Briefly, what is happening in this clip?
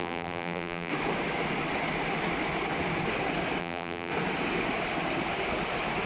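River current rushing and churning right at the microphone, a steady rush of water with no breaks.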